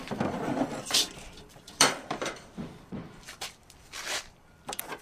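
Light clinks, taps and scrapes of a painted sheet-metal flashing piece and hand tools being handled on a table: about half a dozen separate knocks, roughly a second apart.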